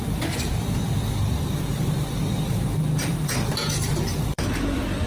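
A metal spoon clinking and scraping against a stainless-steel tray and cup as shaved ice is scooped, with a few sharp clinks in the second half. A steady low hum runs underneath.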